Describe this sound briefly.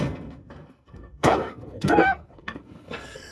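Thuds and knocks against a ceiling light panel with scuffling.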